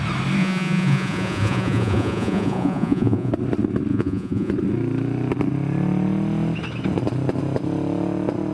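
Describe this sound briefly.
Rally cars at full speed on a gravel forest stage, one after another, their engines revving up and dropping with each gear change and lift off the throttle.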